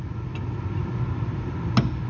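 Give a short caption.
Hammer striking a steel punch to drive a bearing race into a John Deere 6400 front planetary hub.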